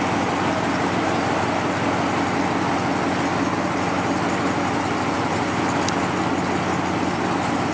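Sixth-generation Chevrolet Camaro V8 with headers and an aftermarket exhaust, idling steadily with an even low drone.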